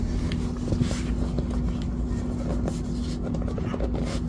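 Hands handling a leather watch case as the watch is drawn out, leather and fabric rubbing and scuffing with a few small clicks in the first second, over a steady low hum.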